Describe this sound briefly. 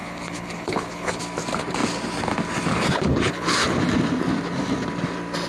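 Handling noise of a recording device being set up and a man settling in front of it: scattered taps, knocks and rustling.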